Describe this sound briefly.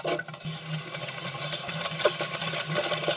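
Paintbrush dabbing and stroking resin into fibreglass cloth, with the cloth rustling, over a steady low hum. Scattered light taps and rustles come first.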